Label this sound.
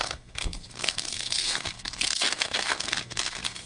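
foil wrapper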